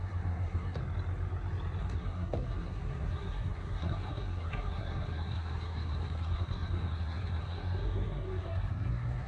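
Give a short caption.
Heavy construction vehicle's diesel engine running steadily.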